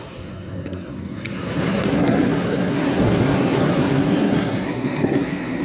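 Surf washing onto the beach, swelling louder about one and a half seconds in, with wind on the microphone and a few faint clicks.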